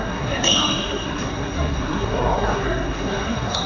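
Indistinct voices of passers-by and footsteps on a hard stone floor. A short high-pitched squeak comes under a second in, and a brief sharp ping comes near the end.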